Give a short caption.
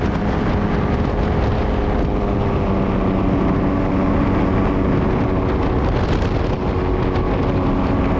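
Flexwing microlight trike in flight: its engine and propeller run steadily under heavy wind rush on the microphone. The engine note shifts slightly in pitch now and then.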